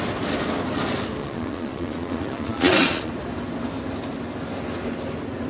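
Super late model dirt race cars rolling out onto the track, their engines heard as a steady distant din, with one short louder burst about three seconds in.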